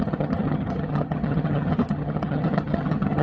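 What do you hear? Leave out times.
The Descarga de Cangas pyrotechnic barrage, thousands of rockets and firecrackers going off at once, heard from a distance as one steady, dense crackle and rumble with no break.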